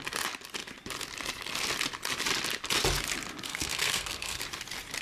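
Clear plastic parts bag crinkling and rustling as it is handled and slit open with a knife, a run of irregular sharp crackles.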